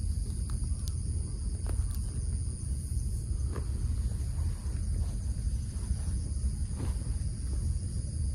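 Steady high-pitched insect chorus, several shrill tones held without a break, over a low rumble, with a few faint brief rustles.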